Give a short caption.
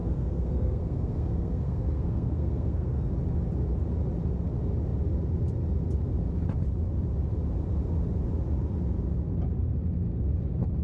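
Airbus A330 jet engines at takeoff thrust, heard inside the cabin over the wing during the takeoff and initial climb: a loud, steady roar with a deep rumble underneath.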